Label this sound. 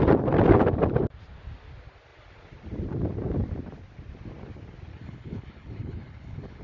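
wind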